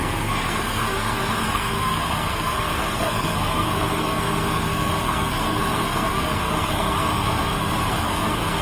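Small riding tractor's engine running steadily at a constant pitch.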